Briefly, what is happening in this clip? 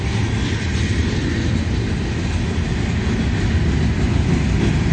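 A train rolling past: a steady, heavy rumble.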